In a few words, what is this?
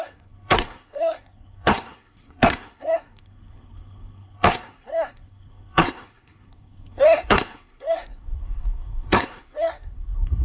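gunshot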